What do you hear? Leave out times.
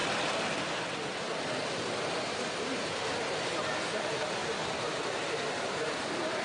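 Steady indistinct chatter of many voices in a busy hall.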